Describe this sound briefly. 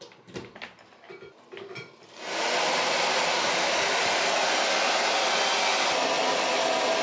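A few light clicks and rustles as a hair dryer's cord is unwound.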